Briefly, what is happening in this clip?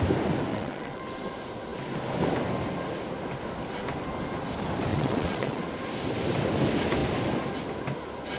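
Ocean waves breaking and washing in.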